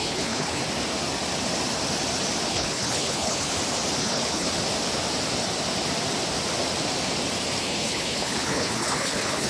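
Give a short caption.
River water rushing steadily, a noisy sound.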